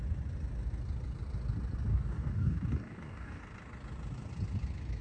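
A vehicle engine idling with a low, steady rumble.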